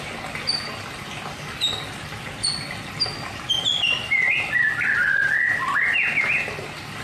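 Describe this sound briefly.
Caged white-rumped shama singing the soft, chattering twitter that keepers call ngeriwik.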